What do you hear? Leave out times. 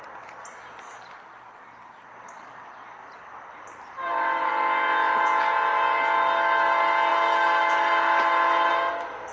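Nathan P5 five-chime air horn on the lead GE diesel locomotive sounds two long blasts.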